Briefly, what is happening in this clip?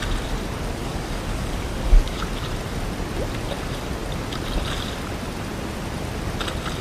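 A hooked golden perch (yellowbelly) splashing and thrashing at the surface of shallow water as it is played in on a fly line: a few soft, scattered splashes over a low steady rumble.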